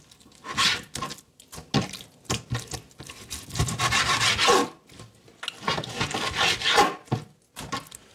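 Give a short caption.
Kitchen knife sawing through raw lamb on a plastic cutting board.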